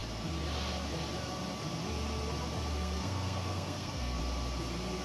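Steady mechanical whirring hiss with a constant faint high tone running under it, even in level throughout.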